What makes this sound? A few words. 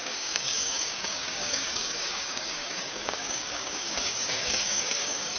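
RC car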